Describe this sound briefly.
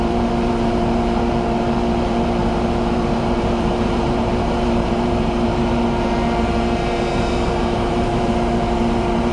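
Powermatic shaper running steadily with its dust collector while a raised-panel cutter shapes the edges of a door panel fed past it. The result is a constant machine hum with several steady tones.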